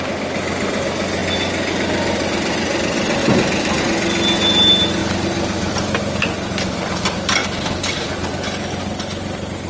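A steady low mechanical hum, with one sharp thump about three seconds in and scattered light clicks later on.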